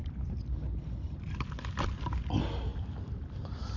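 Steady low rumble of wind on the microphone, with a few short crunches and knocks of shoes on gravel and rock.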